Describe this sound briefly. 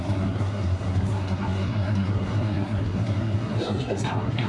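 A field of IMCA dirt-track race cars running laps, a continuous engine drone whose pitch wavers as the cars throttle on and off.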